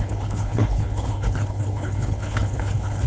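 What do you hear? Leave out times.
A wire whisk stirring thick cake batter in a glass bowl, soft scraping with a few light taps against the glass, over a low steady hum.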